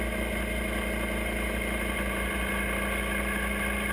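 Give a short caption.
Motorcycle engine of a sidecar outfit running steadily under way at road speed.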